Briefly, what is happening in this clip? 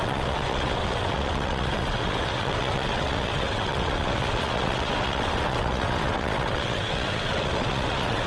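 Race car engine running under way, heard from an onboard camera in the cabin: very loud and continuous, mixed with road and wind noise, its pitch drifting up and down a little as the car speeds up and slows.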